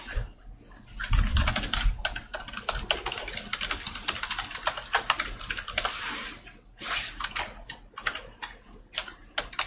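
Typing on a computer keyboard: irregular runs of keystroke clicks with short pauses, and a heavier low thump about one and a half seconds in.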